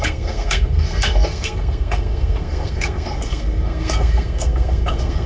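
A man chewing gwamegi (dried saury), quiet eating with soft, irregular mouth clicks and smacks, one or two a second.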